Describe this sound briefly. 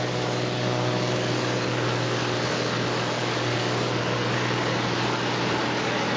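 Cessna 210's six-cylinder piston engine and propeller running steadily at takeoff power during the takeoff roll, heard from inside the cabin.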